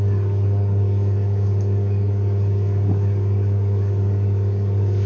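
Steady low hum, unchanging throughout, with no clear sound from the spoon smoothing the filling.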